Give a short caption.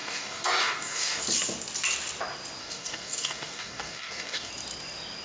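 A bunch of keys picked up off a wooden table with a sharp clack.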